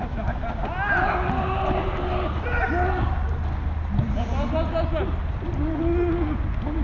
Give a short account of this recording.
soccer area behind the Kalkberg, an artificial hill created out of the waste of a chemical plant. youngsters playing, monday evening. (tech: Olympus LS5, Primo EM172)